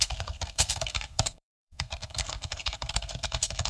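Rapid keyboard typing, many keystroke clicks a second, broken by a short dead gap about one and a half seconds in.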